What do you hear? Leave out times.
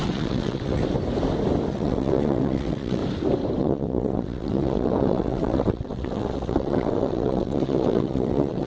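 Wind rushing over the microphone on top of water washing along the hull of a moving boat, a steady noisy rush with brief gusts.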